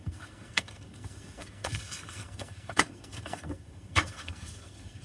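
Paper greeting cards being handled: soft rustling of card stock, with three short, sharp taps as cards knock against each other and the pile.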